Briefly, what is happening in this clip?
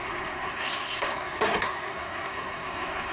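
Handling knocks and clicks of a plastic grinder jar and a glass plate as the jar is fitted onto a Jackpot electric blender base.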